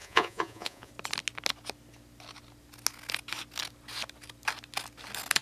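Scissors snipping through a shiny foil blind-bag toy wrapper while fingers crinkle the packaging, a string of short, irregular crackles and snips.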